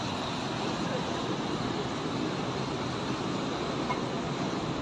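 Muddy floodwater of a river in flash flood rushing and churning, a steady, unbroken rushing roar of water.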